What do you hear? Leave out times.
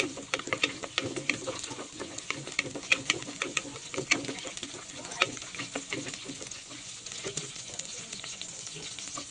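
Garlic cloves and whole spices (star anise, cinnamon, cloves) sizzling gently in oil in a glazed clay pot, with a steady hiss.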